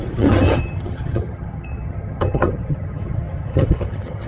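A few light metal clinks and knocks, about five in the second half, from snowplow shoe hardware being worked into its rusty mount on the plow frame. Clothing rustles near the start, over a low steady rumble.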